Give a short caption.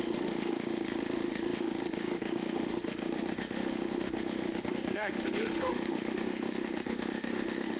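Chrysler Sailor 180 7.5 hp two-stroke outboard motor running steadily with an even, unchanging note, its propeller in a test tank of water.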